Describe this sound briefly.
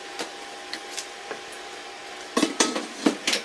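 Bare blasted metal parts of a BMW E30 rear subframe and control arm clanking and clinking against each other and the wooden workbench as they are handled into place. The knocks are irregular.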